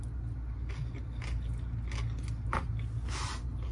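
A person chewing a spoonful of egg roll in a bowl, with soft wet mouth sounds and small clicks. There is a single sharp click about two and a half seconds in and a short breathy rush just after it, over a steady low hum.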